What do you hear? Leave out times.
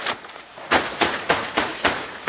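Gloved hand slapping and brushing the wall of a snow-covered canvas tent, knocking the snow off.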